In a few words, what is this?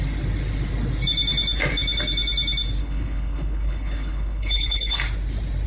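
telephone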